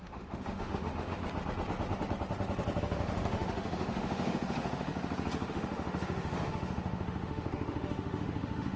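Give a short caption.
Street noise of traffic on a wet road, with a heavy low rumble on the camera microphone.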